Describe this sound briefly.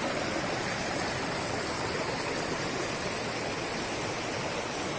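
Shallow rocky stream running over stones, a steady even rush of water.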